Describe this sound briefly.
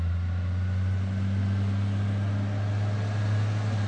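Peterbilt garbage truck's engine running as it pulls away.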